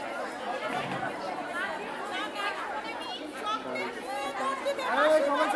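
Chatter of many voices at once, children's and women's voices talking over one another in a crowd.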